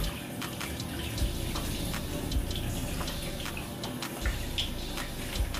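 Kitchen tap running into a stainless steel sink while a gutted whole salmon is rinsed under the stream, with scattered splashes and spatters as the water strikes the fish.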